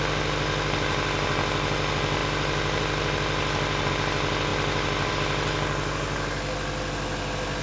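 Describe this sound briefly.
Honda H22A four-cylinder engine idling steadily, heard from underneath the car close to the exhaust pipe.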